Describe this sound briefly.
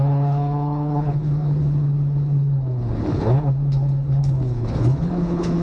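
Citroën DS3 R1 rally car's engine heard from inside the cabin, running hard at a steady high pitch under load along with road noise.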